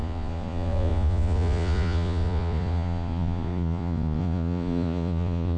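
City street traffic with a bus engine running close by, its low rumble loudest in the first couple of seconds and then easing into a steady traffic din.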